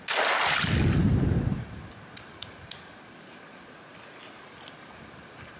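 A yabby net splashes into a dam just after the start, with a short churn of water as it sinks. A few sharp clicks follow. A steady high insect drone runs underneath.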